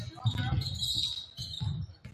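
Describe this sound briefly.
Basketball bouncing on a hardwood gym floor amid shouting players and coaches, echoing in the gym.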